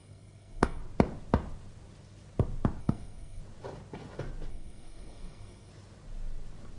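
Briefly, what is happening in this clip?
A doctor's fingers knocking on a man's chest and shoulder, as in a percussion examination: short sharp taps, some single and some in quick twos and threes.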